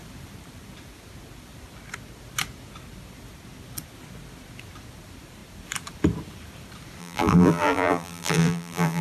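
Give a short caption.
Lego Technic plastic parts clicking and rattling as they are handled and pressed together, in three bursts separated by quiet gaps.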